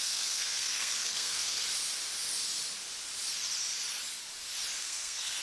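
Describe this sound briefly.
Compressed-air blow gun on an air-compressor hose hissing as it blows dust off the corrugated steel wall of a grain bin.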